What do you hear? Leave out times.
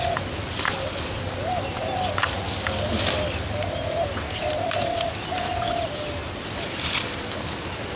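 A dove cooing over and over in short repeated phrases.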